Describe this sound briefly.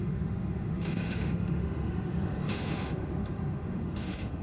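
Workshop noise.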